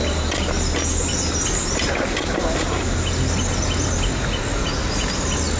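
Outdoor ambience with a steady low rumble, faint high bird chirps and a few sharp clicks and knocks as wooden hive parts and a smoker are handled.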